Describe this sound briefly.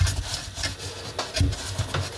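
Handling noise from taking apart an Acer laptop: scattered clicks, taps and light rattles of its plastic and metal parts as a cable connector is unplugged and the motherboard is lifted out of the case.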